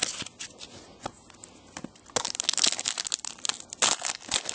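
Trading-card pack wrapper being torn open and crinkled by hand, with the clicks and slides of cards being handled. A dense run of crinkling starts about halfway through.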